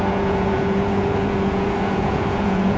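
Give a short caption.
JR 185 series electric train heard from inside its MoHa 185 motor car at speed: the MT54 DC traction motors and gears give a strong hum at a nearly constant pitch over the running noise of the car.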